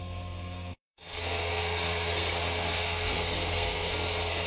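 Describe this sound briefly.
CNC milling machine spindle running and a small end mill cutting aluminium: a steady machine whine with constant tones.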